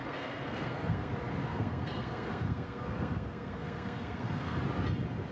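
Metra commuter train's bilevel gallery coaches rolling past, wheels clattering steadily on the rails, with brief high-pitched tones three times.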